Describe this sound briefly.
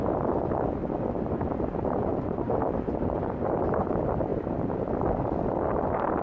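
Wind buffeting the microphone of a handheld recording.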